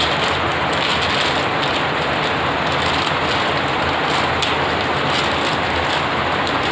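Thin polythene bag crinkling and rustling as it is handled to get the multimeter test leads out: a continuous crackling rustle.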